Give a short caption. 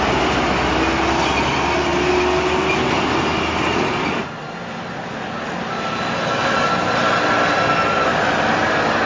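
Heavy trucks driving past on a busy road, with engine and tyre noise over continuous traffic.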